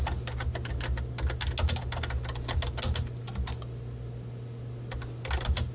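Typing on a computer keyboard: a quick run of keystrokes for about four seconds, a short pause, then a few more keys struck near the end. A steady low hum runs underneath.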